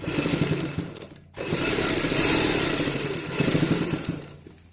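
Sewing machine running fast, topstitching through layers of cloth. It runs, stops for a moment about one and a half seconds in, then runs again until near the end.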